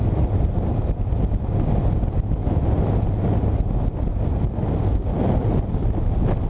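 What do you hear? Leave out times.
Wind rushing over the microphone on a moving motorcycle, with the steady hum of the Yamaha FJR1300's inline-four engine underneath.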